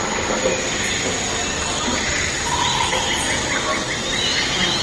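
Tropical forest ambience: a steady high insect drone over a low hiss, with scattered bird calls, including a quick run of ticking notes about two seconds in and short whistles later.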